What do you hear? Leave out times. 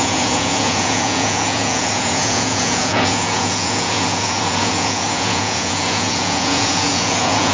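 Air spray gun hissing steadily as it sprays paint onto a panel, over the steady hum of a running motor.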